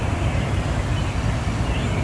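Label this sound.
outdoor ambience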